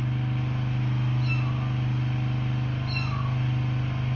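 A kitten mewing four times in short, high, slightly falling cries spaced about a second and a half apart, over a loud steady low hum.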